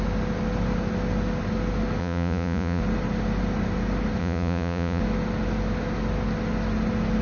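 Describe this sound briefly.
The MAN truck's diesel engine runs steadily under load, powering the hydraulics of the truck-mounted Schwing Stetter concrete pump as its boom is raised. It makes a continuous drone with a constant hum.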